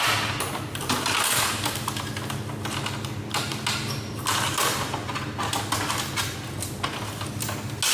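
Scattered clicks and knocks of plastic and metal parts handled inside an opened copier's scanner section, loudest twice near the end, over a steady low hum.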